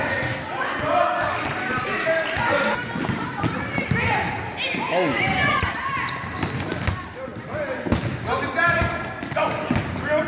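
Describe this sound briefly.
A basketball being dribbled on a hardwood gym floor at times, amid voices of players and onlookers throughout the gymnasium.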